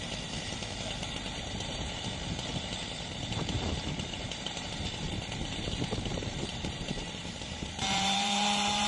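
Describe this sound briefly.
Two-stroke chainsaw cutting through the branches of a wind-felled tree.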